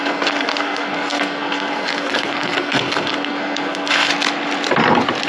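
A packet of Deb instant mashed potato crinkling and crackling as it is handled and torn open by hand, many small crackles and clicks with a louder knock about five seconds in. A steady low hum runs underneath.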